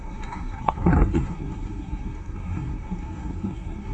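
A great kiskadee splashing and flapping its wings as it dives into a small water basin: a sharp click and a short burst of splashing about a second in, over a steady low rumble.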